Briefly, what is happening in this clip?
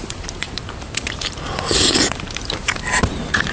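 Campfire burning down to coals, crackling with irregular sharp pops.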